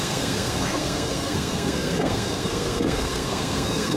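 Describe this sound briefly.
BR Standard Class 9F 2-10-0 steam locomotive working a train, heard from a carriage window: a steady rush of exhaust and running noise, with occasional clicks of wheels over rail joints.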